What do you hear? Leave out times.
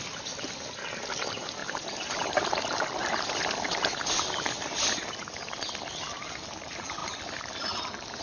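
Curry bubbling at the boil in a large aluminium pot, with a spatula stirring and scraping through it and a few sharp knocks against the pot.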